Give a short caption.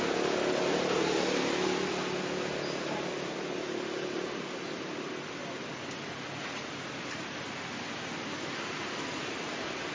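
Steady outdoor background hiss with a thin, steady high insect whine.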